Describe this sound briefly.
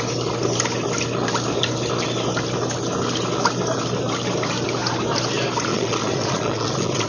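Electrolux 15 kg top-load washing machine agitating a load in water: sloshing strokes with short pauses between them.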